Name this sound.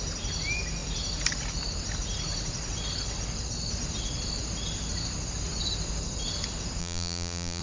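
insects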